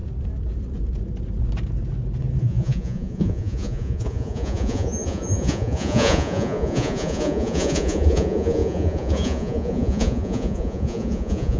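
Passenger train rolling on the rails, heard from inside a car: a steady low rumble with scattered clicks and rattles.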